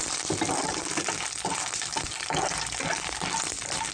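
Dried red chillies being lightly roasted in a little oil in a non-stick kadai and stirred with a spatula: faint sizzling with papery crackling and many small clicks and scrapes of the spatula and chillies on the pan.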